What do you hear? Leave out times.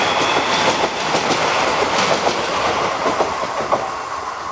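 Irish Rail 8520 class DART electric multiple unit pulling away from the platform.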